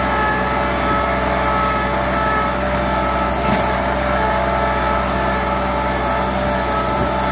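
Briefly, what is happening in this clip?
Compact tractor's engine running steadily at a constant speed with a steady whine over it, while the tractor pushes snow with its front loader.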